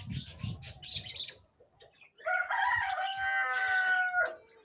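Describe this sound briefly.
A busy chatter of short, high zebra finch calls, with three low thumps.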